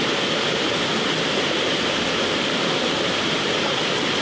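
A fast-flowing stream rushing steadily.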